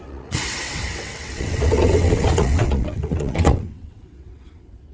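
Air-operated sliding passenger door of a 3000 series commuter train closing. A hiss of air starts about half a second in, the door rumbles across, and it shuts with a sharp knock just under four seconds in.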